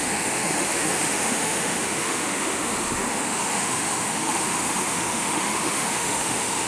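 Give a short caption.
Small mountain stream rushing and splashing over stones and a little cascade, a steady even sound.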